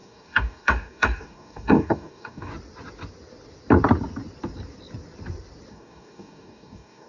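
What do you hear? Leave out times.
A hand blade chopping into a piece of wood with sharp blows in bursts.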